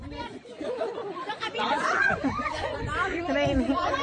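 Several people's voices chattering at once, with laughter.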